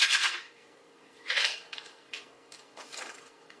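Pills rattling in a plastic vitamin bottle as they are shaken out into a hand, loudest at the start, followed by a few short clicks and rattles of pill bottles and packets being handled.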